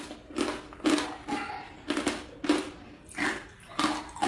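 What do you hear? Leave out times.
Ice being bitten and chewed close to the microphone.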